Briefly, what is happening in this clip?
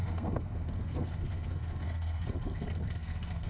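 1964 Pontiac GTO Tri-Power's 389 V8 exhaust, heard close to the tailpipe, running at a steady low burble as the car creeps along at low speed.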